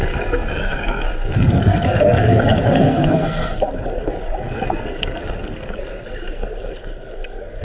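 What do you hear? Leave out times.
Scuba diver breathing through a regulator underwater.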